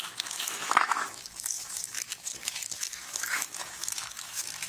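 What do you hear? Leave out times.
Plastic Oreo biscuit wrappers crinkling and rustling as packets are torn open and emptied, with biscuits tipped out onto a metal plate.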